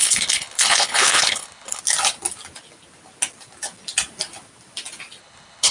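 Crinkly wrapper of a Topps baseball card pack crackling and tearing as it is ripped open, for about two seconds with a shorter burst just after. Then a few sharp little clicks and taps as the cards are slid out and handled.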